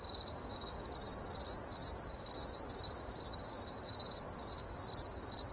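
Cricket chirping steadily, short high trilled chirps repeating about two or three times a second.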